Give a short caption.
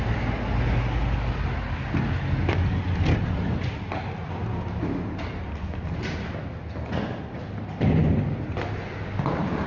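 Scattered knocks and thumps of a handheld phone being carried while walking, over a low steady hum. A few louder thumps stand out among them.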